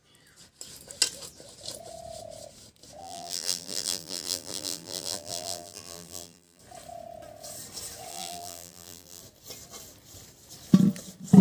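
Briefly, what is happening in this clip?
Steel dishes clattering and water splashing as a metal basin is scrubbed and rinsed at a hand pump.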